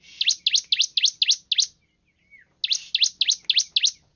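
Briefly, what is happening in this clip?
A ciblek (prinia) singing.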